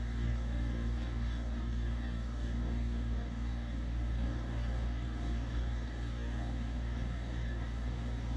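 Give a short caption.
Cessna TU-206D's turbocharged six-cylinder engine and propeller in flight, a steady low drone.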